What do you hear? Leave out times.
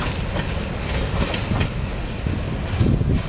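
Slow freight train of covered hopper cars rolling past, steel wheels clicking and knocking over the rail joints with a steady rumble underneath.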